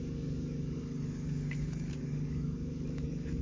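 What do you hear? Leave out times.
An engine running steadily at a constant pitch, with a few faint clicks over it.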